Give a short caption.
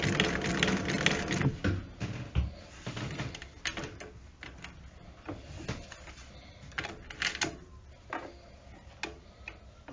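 Singer 111W152 walking-foot, triple compound feed industrial sewing machine stitching through leather: a few clicks.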